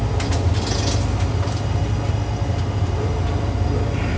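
Steady low mechanical rumble inside a carrier's catapult control bubble on the flight deck, with a few faint clicks in the first couple of seconds.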